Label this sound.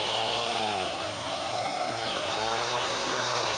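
motor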